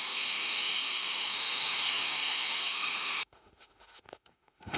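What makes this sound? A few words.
angle grinder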